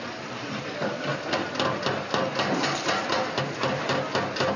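Fast, regular sharp knocks of a kitchen utensil striking a hard surface, about five a second, starting about one and a half seconds in, over the clatter of a busy food-stall kitchen.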